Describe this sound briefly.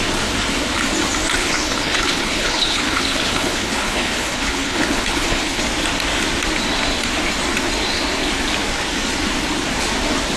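Scattered sharp clicks and taps of hard plastic toy parts being handled, and a toy screwdriver fitting the wheel screws of a plastic toy cement mixer truck, over a steady background hiss.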